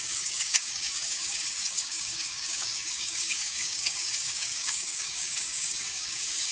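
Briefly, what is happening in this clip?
Flour-dredged Atlantic herring frying in hot oil in a pan.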